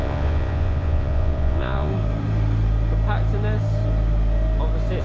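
HD12 twin-drum ride-on roller's diesel engine running with a steady low drone as the roller drives over the rubble base, compacting it.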